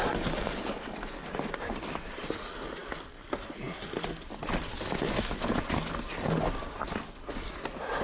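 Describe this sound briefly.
Mountain bike clattering over a rough trail: a dense, irregular run of knocks and rattles from tyres, chain and frame hitting rocks and roots.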